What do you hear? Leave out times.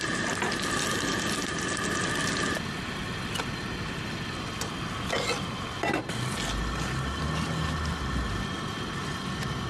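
Chicken steaks sizzling in a frying pan on a gas stove.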